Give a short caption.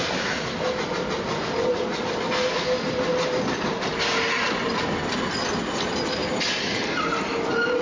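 The 1877-built 2-4-0 side tank steam locomotive L 509 working its train of wooden carriages past at close range.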